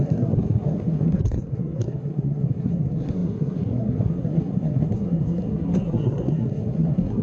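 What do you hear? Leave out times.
Gauge O model locomotive running along its track, heard through a camera mounted on its bufferbeam: a steady rumble of wheels and motor, with occasional sharp clicks.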